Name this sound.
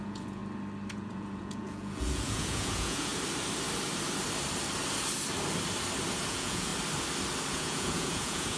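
pressure washer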